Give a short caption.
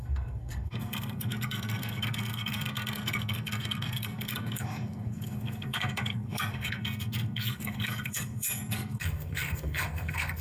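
Small metal clicks and scrapes as a replacement EGR valve is handled and fitted into the engine bay, over a steady low background hum.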